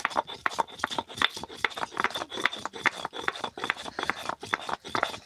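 Stone muller of a shil-nora (sil-batta) grinding stone being scraped back and forth over the flat stone slab, with quick, regular gritty strokes, several a second, as whole garam masala spices are ground into a paste.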